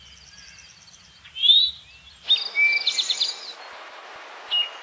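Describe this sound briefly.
Eastern towhee recording.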